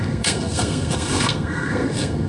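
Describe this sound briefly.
A wooden silkscreen printing frame and squeegee being worked by hand: a few sharp knocks and clicks at irregular intervals, with paper rustling as the printed card is lifted off the screen.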